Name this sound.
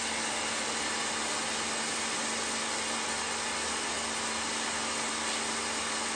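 pressure washer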